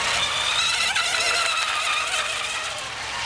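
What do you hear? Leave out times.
Radio-controlled racing hydroplanes running flat out on the water: a high motor and propeller whine that rises and falls in pitch as the boats pass, over the hiss of spray.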